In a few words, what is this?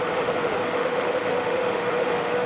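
propane torch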